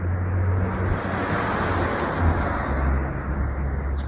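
Light propeller aircraft flying over, its engine and propeller noise with a low hum, growing to its loudest about halfway through and then easing off.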